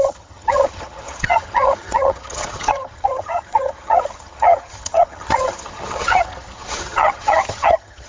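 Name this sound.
dog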